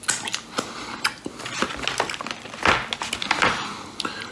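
Soft wet mouth clicks and lip smacks of a man chewing a garlic knot and licking his fingers, with two louder smacks about three seconds in.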